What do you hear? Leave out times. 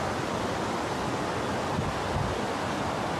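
Loud, steady rush of white water from a rocky, stepped waterfall in strong monsoon flow.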